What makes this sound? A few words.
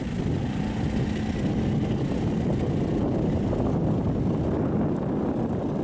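UTV engine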